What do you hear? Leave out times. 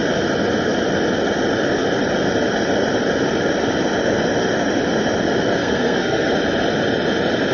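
Handheld gas blowtorch burning steadily, an even rushing hiss that stays constant throughout. The flame is heating silver powder and borax flux in a small crucible to melt it.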